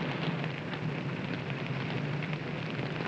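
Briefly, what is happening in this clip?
Forest fire burning: a steady rush of flames with dense fine crackling.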